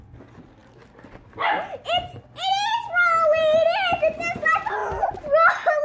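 A young girl squealing with excitement: after a quiet first second or so, long, high-pitched, wavering wordless squeals start about one and a half seconds in and carry on to the end.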